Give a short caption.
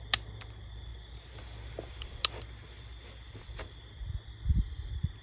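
Taurus Public Defender Poly revolver being handled before firing.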